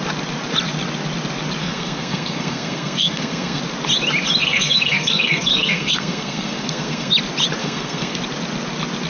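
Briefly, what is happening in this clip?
Songbirds calling.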